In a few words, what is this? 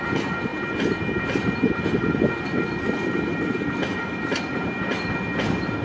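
freight train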